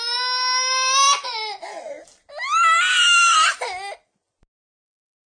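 High-pitched wailing cry like a baby's, two long held wails, the second a little higher, then it cuts off to silence.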